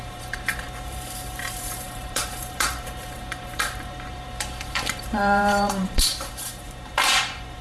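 Light handling of diamond painting drills and their packaging: scattered small clicks and taps, a brief low hum about two-thirds through, then a sharp knock, the loudest sound, followed by a short rustle. A steady electrical hum runs underneath.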